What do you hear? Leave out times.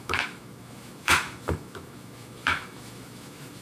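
A toddler's hands and spoon knocking against a bowl and high-chair tray: about eight sharp, irregular taps and clacks.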